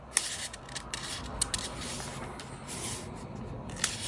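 Paper pages of a hardcover book being turned and smoothed by hand: soft rustling, with sharp page snaps about a third of a second in, about one and a half seconds in, and near the end.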